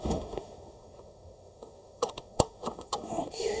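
Handling of a USB cable and its plugs: a thump early, then a quick run of sharp clicks and light knocks around the middle as the plug is fitted into its socket, with some rustling toward the end.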